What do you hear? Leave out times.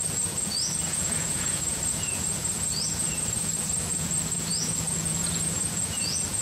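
A high, steady insect trill, like a cricket's, runs throughout.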